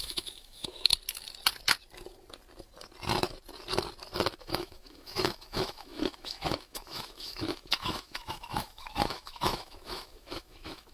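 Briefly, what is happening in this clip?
Carbonated ice cubes bitten off a frozen cluster and crunched between the teeth close to a lapel microphone: a dense run of sharp cracks and crackles.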